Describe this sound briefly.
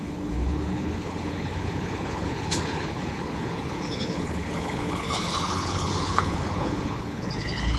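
SDLG wheel loader's diesel engine running and working under load, a steady low rumble.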